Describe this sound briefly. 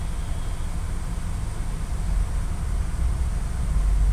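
Steady low rumble of a moving vehicle, with a few faint, brief high-pitched tones here and there.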